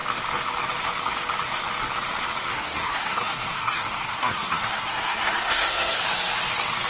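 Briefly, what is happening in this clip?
Deep-frying oil mixed with a large amount of water, bubbling and sizzling violently as floured chicken pieces fry in it: the water in the oil is boiling off.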